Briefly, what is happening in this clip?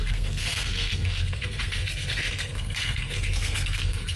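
Soft wet licking and rustling from a mother cat grooming her nursing young kittens, over a steady low hum.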